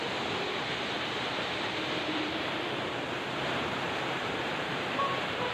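Rushing water: a steady, loud roar of a mountain stream or small waterfall pouring over rock.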